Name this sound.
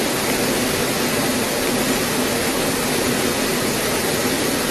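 hiss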